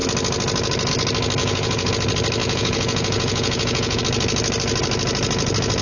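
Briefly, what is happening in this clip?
Boat engine running steadily with a rapid, even beat.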